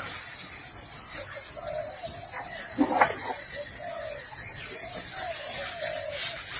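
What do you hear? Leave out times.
Steady high-pitched drone of jungle insects, unbroken throughout, over softer, lower chirping calls and a few brief faint knocks.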